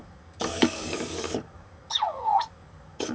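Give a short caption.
Code & Go Robot Mouse toy driving across its tile grid.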